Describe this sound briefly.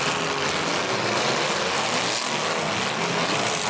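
Demolition derby cars' engines revving hard, several at once, their pitch rising and falling over and over as the cars drive and ram one another in the mud.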